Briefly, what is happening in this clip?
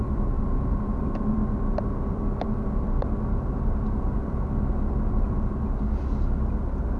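Steady low road and engine rumble of a car driving, heard from inside the cabin.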